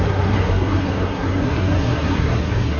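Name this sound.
vehicle engine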